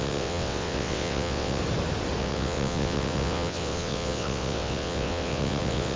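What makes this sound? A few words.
wind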